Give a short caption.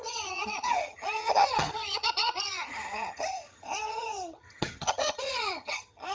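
A baby laughing, one high-pitched peal after another, with three short thumps in between.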